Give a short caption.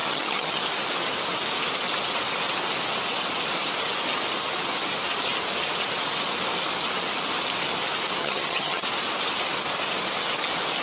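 Heavy rain falling steadily onto standing water, a dense, even sound of countless splashing drops that keeps up without let-up.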